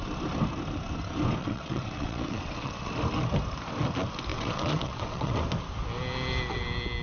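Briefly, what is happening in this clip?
Wind buffeting the microphone on a sailing catamaran under way, with water rushing along the hulls.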